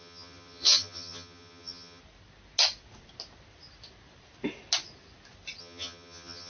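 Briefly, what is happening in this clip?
Sharp clicks and taps on an opened aluminium drink can as it is handled.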